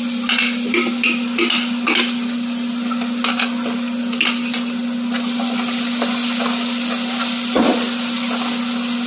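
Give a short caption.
Chopped food sizzling as it hits hot oil in a non-stick saucepan, over a steady low hum.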